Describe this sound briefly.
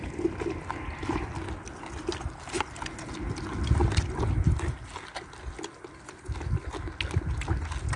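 Goats eating bread close up, from a hand and a bucket: many small irregular clicks of chewing and nibbling, with low rumbling bumps now and then.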